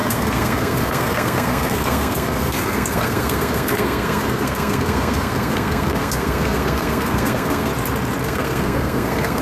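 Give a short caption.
Rain falling steadily: an even hiss dotted with many small raindrop ticks.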